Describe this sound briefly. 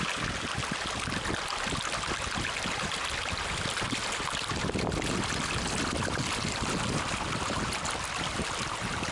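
Water rushing and splashing along a plywood sailing-kayak trimaran's outrigger float and hull as the boat moves through light chop, with low rumbles of wind on the microphone at times.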